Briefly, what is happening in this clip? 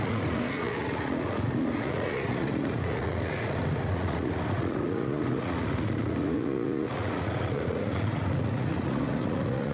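Dirt bike engine running hard while riding, its pitch rising and falling over and over as the throttle is opened and closed.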